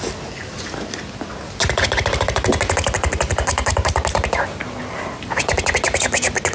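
A puppy making rapid, wet suckling clicks in two runs: the first starts about one and a half seconds in and lasts nearly three seconds, and the second starts about five and a half seconds in.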